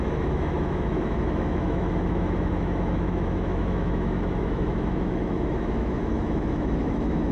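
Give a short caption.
Semi truck's diesel engine running steadily at low revs as the tractor-trailer creeps backward, a constant low rumble that grows slightly louder over the stretch.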